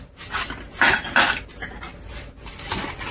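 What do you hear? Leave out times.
Hands pressing and stretching pizza dough across a wax-paper-lined baking tray: irregular rustling of the paper with light pats and scuffs, in bursts with short pauses between.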